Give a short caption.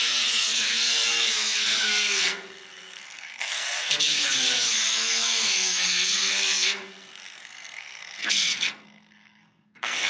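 Angle grinder cutting corrugated metal roofing sheet, a loud grinding whine whose pitch dips and recovers.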